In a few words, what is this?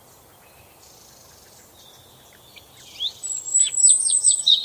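waterfall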